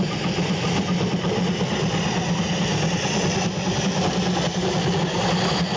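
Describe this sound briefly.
Narrow-gauge steam locomotive pulling a train away.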